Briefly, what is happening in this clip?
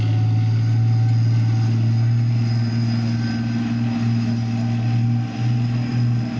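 Challenger armoured repair and recovery vehicle's V12 diesel engine running with a steady low drone.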